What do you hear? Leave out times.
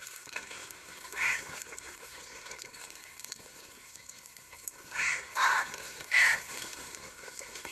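House crows cawing.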